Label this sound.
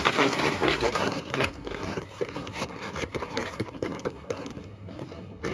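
footsteps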